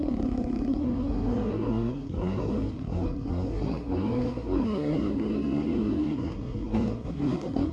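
Honda CRF450 dirt bike's single-cylinder four-stroke engine revving hard under load on a steep hill climb. Its pitch rises and falls repeatedly as the throttle is worked, with brief lifts off the throttle near the end.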